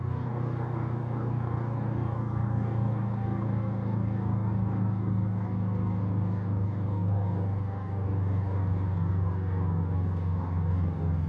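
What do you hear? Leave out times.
Exhaust note of a Subaru Impreza GC8's flat-four engine through an aftermarket twister muffler, heard close to the tailpipe while driving. The engine pitch sinks slowly.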